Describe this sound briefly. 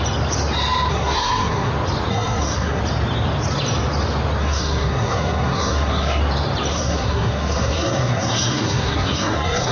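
Outdoor woodland ambience: a steady low background rumble with many short, high bird chirps scattered through it.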